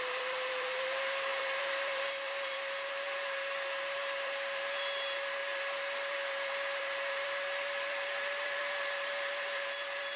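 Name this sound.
rotary tool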